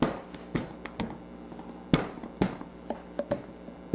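Rolling pin working stiff, chilled gingerbread dough on a floured stainless-steel counter: an irregular series of sharp clicks and knocks as the pin presses and rolls the crackling dough.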